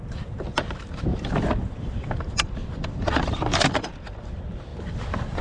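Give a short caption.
Wind buffeting the microphone in a steady low rumble, with a scatter of sharp knocks and clatters as a plastic fish-measuring board and gear are handled on a plastic kayak.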